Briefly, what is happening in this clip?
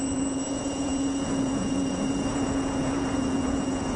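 TBS Discovery Pro quadcopter's brushless motors and propellers humming in flight, heard from the GoPro on board, with wind noise underneath.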